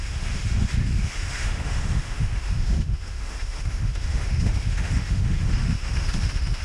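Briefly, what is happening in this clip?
Wind buffeting the microphone of a camera moving downhill on skis: irregular low rumbling gusts, over the steady hiss of skis sliding on fresh snow.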